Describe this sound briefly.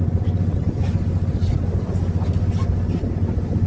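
Fishing boat's engine running steadily with a low, even hum.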